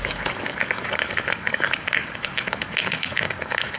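Molten bronze pouring from a crucible into a sand mould, with irregular sharp crackles and pops, several a second, as the metal spatters and spills over the sand.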